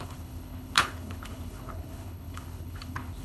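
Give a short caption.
Scattered plastic clicks and taps as a battery pack is fitted into the bay on the underside of a Dell laptop.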